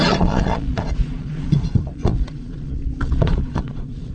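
A plastic fish measuring board is handled on a boat's carpeted deck and a bass is laid on it: rustling at first, then a few sharp knocks, over a steady low hum.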